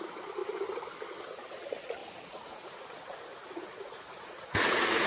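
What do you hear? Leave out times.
Shallow creek water gently trickling through and over a stacked-rock dam, with a few small splashes.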